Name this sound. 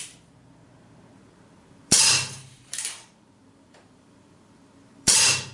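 CO2 revolver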